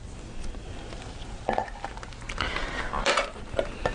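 Handling clicks of an easy-open canned-food container with a metal pull-ring lid being readied for opening: one sharp click near the middle and a cluster of clicks and scrapes near the end as fingers work at the pull ring.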